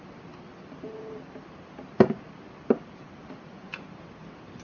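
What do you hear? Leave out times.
Metal spoon and fork clinking and scraping against a ceramic plate while eating, as scattered light clicks.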